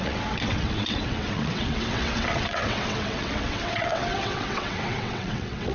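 Scattered sharp clicks and taps from a plastic toy fishing rod being handled over a basin of water, over a steady low background noise.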